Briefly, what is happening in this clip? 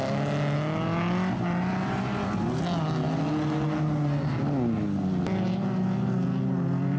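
Several folkrace cars' engines revving and racing together, their notes rising and falling as they accelerate and lift. Tyres skid on the loose track surface.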